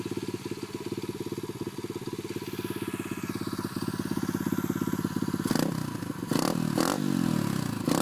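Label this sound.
motorcycle engine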